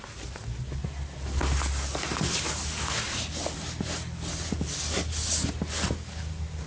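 Cloth wiping and rubbing over a leather saddle, with scattered small clicks and taps of handling.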